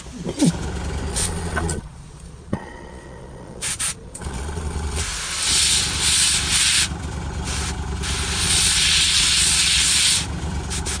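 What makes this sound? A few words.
airbrush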